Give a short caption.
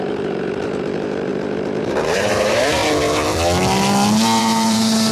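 Stihl two-stroke chainsaw idling.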